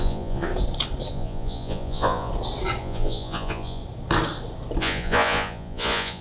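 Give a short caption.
A knife cutting into a boiled crustacean's shell, with wet chewing.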